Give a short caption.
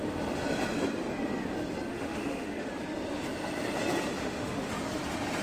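Intermodal freight train passing close by through a level crossing: a steady, loud rumble and clatter of wheels on rail as the container cars roll past.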